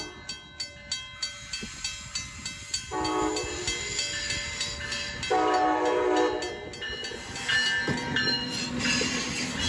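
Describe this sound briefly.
Train horn sounding the grade-crossing signal, long, long, short, long.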